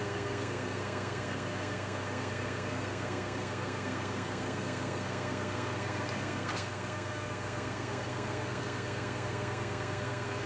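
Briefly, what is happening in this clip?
Engine of a hydraulic power unit running steadily while it drives a trenchless pipe puller that draws a new sewer line through the old one.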